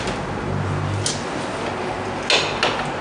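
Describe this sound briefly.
Irregular sharp metallic clicks and clinks of a breaker bar and socket on the brake caliper bracket bolts as they are tightened.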